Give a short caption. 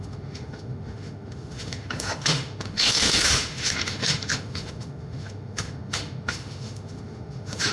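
A deck of oracle cards being hand-shuffled.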